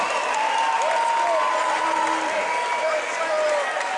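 Arena crowd applauding and cheering after a fight, with scattered shouting voices over a steady wash of noise.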